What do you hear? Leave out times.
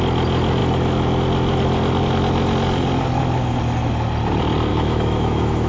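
Quad bike (ATV) engine running while being ridden, loud and continuous. Its pitch shifts up and down several times as the throttle changes.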